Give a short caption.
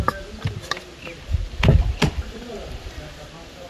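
Hands working bread dough in an enamel bowl, with a few sharp knocks and thumps from the bowl being handled.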